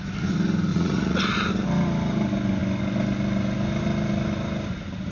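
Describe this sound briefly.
ATV engines running and revving hard as the quads wade through deep mud water.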